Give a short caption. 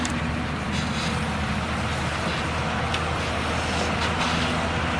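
Hyundai crawler excavator's diesel engine running steadily under hydraulic load while its forestry grapple picks up and swings pine logs.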